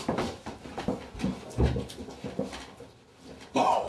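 A scuffle as a man is forced into a small wooden room: shuffling and knocks, strained grunts and whimpers, and a heavy thump a little under two seconds in.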